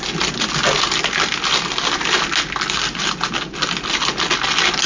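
Blind-pack packaging being handled and torn open, a busy crinkling and crackling with quick irregular snaps throughout.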